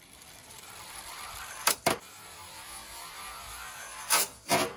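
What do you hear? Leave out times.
Tomica die-cast toy truck rolling down a wooden board.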